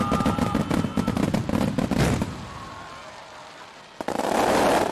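Opening volley of aerial fireworks: shells burst in rapid close succession for about two and a half seconds. After a short lull, about four seconds in, a loud dense crackling comes from crackle-star shells.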